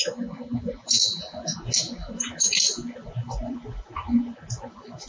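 A ratchet wrench and small steel parts clicking and clinking as the bracket bolts on a CNC router spindle are undone by hand. The sounds come as sharp, separate clicks, several in a cluster about two and a half seconds in.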